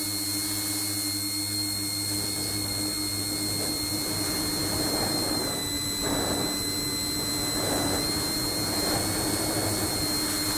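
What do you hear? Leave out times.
Tricopter in flight.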